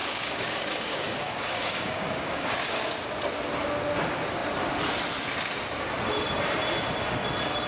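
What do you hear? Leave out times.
Factory assembly-line noise: a steady din of machinery and conveyors.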